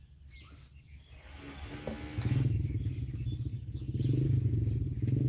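A small engine running: it comes in about two seconds in as a steady low hum and grows louder.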